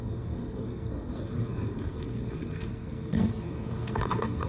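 Small taps and clicks of tools on a repair bench, one sharp knock about two-thirds of the way in and a quick run of clicks near the end, over a steady hum and a faint high whine.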